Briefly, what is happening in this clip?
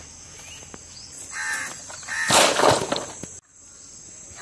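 Crows cawing in short runs over a steady high insect drone.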